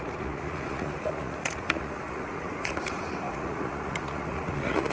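A person chewing food with their mouth closed: a few short, soft mouth clicks over a steady low background hum.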